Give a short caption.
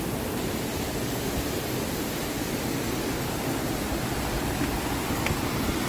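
Steady rushing of river water tumbling over rocks in a small cascade.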